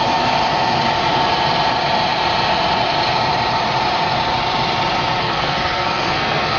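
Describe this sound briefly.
Model diesel locomotives running a freight train along a layout: a steady, unbroken engine-like drone.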